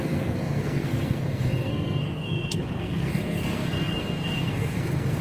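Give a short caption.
Steady rumble of road traffic.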